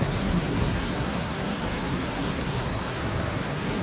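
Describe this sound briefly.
Steady rushing noise of a ship's churning wake and wind over the deck.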